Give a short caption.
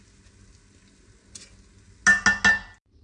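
A slotted metal spatula clinks and scrapes through fried onions.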